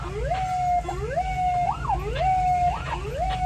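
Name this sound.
siren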